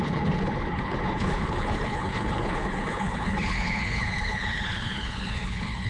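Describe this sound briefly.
Riding noise of a road bicycle: wind on the microphone and tyre and road rumble.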